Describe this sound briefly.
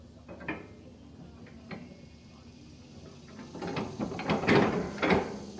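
Steel plow-mount hardware being worked by hand: a few separate metal clicks.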